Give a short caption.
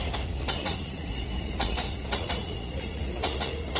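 A passenger train of vintage Wagons-Lits carriages hauled by an electric locomotive rolls past. The wheels click over rail joints and points, over a heavy rumble with a thin high wheel squeal.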